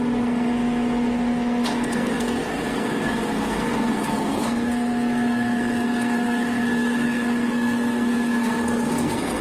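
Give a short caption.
Isuzu rear-loader garbage truck running its hydraulics, a steady hum and whine from the engine and hydraulic pump that shifts in pitch a few times as the packer blade and cart tipper work under load. A few sharp metal clanks come through now and then.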